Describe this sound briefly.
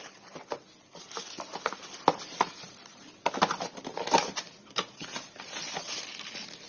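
Unboxing a phone: plastic wrapping crinkling and a cardboard box being opened and handled, an irregular rustle with sharp clicks and taps.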